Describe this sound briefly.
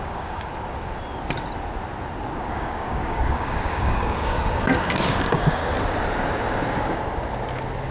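Metal spade scooping composted manure from a wheelbarrow and tipping it into a planting hole: a few short scrapes and knocks.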